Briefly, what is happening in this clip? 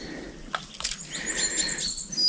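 Small birds calling faintly, a short high chirp repeated over and over.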